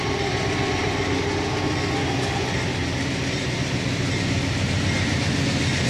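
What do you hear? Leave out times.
Amtrak P42 diesel passenger locomotive approaching: two long air-horn blasts.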